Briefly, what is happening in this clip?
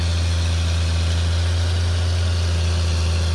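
Challenger MT765C rubber-tracked tractor's 360 hp diesel engine running steadily under heavy load while pulling a land leveller heaped with soil.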